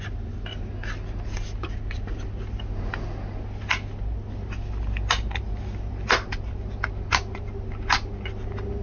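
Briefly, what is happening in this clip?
Packaging being handled and torn open.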